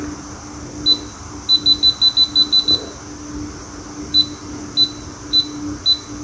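Kaiweets KM601 multimeter's non-contact voltage detector beeping at a high pitch as it senses a live, plugged-in lead. The beeps come singly at first, then in quick runs of about five a second, twice.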